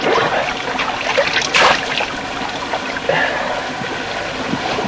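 Water of a small spring trickling over stones, with splashes as hands scoop into it; the loudest splash comes about two seconds in.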